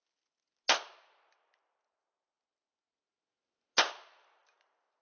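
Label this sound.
revolver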